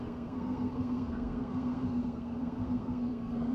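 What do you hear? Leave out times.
Class 55 Deltic diesel locomotive with its Napier Deltic two-stroke engines.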